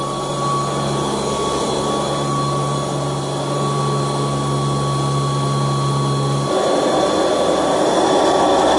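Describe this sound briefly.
Vintage Royal 608 commercial upright vacuum cleaner's 4.5-amp motor running on shag carpet.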